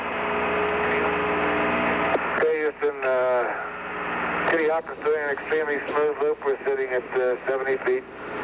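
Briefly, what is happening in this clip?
Steady hiss from an open radio link.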